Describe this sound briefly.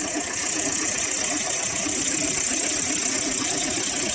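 Homemade 12-volt solenoid V8 engine running steadily, its eight solenoids firing in fast succession to turn the crankshaft as an even mechanical clatter.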